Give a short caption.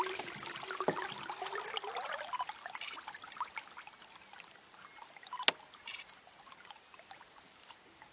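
Water splashing and trickling around a kayak, with scattered sharp clicks and knocks from handling on board.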